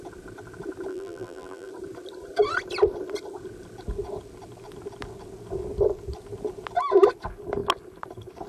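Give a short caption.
Muffled underwater sound of booted feet moving in a water-filled tub: a steady hum with low rumbling water movement, and scattered knocks as the boots shift against the tub.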